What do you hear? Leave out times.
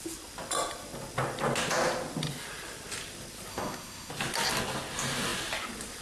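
Irregular knocks, clicks and scrapes from a washing machine's inlet hose and its blue plastic union nut being handled and screwed onto a water supply fitting.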